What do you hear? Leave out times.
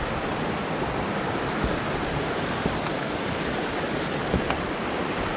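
A steady rushing noise, with a few faint knocks now and then.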